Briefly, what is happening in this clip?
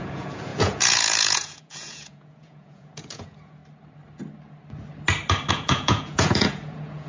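Metal knocks and clinks as cast-iron cylinder barrels are handled and fitted onto an old air compressor's crankcase and the nuts are turned with a wrench. The sounds come in bunches.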